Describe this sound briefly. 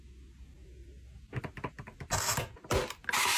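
Close-up handling of plastic goods in separate bursts with quiet gaps between.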